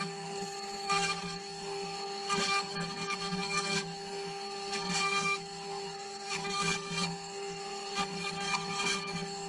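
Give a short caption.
CNC router spindle whining steadily as a small end mill carves a stamp design into a blue plastic block.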